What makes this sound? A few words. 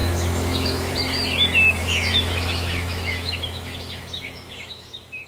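background soundtrack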